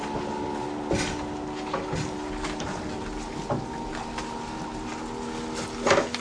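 Motor of a river passenger canoe running at a steady pitch, with a few scattered knocks, the loudest about five and a half seconds in.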